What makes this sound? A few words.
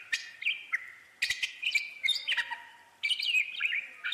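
budgerigar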